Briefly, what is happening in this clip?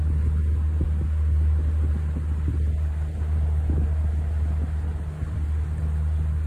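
Outboard motor pushing a pontoon boat, running with a steady low drone at cruising speed, over the rush of wind and water from the wake.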